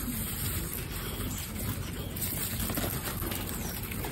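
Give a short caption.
Guinea pigs munching fresh grass, faint crunching and rustling.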